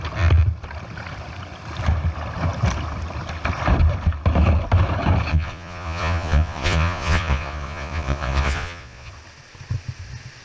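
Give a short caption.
White-water rapids rushing and splashing around a kayak, with wind rumbling on the microphone.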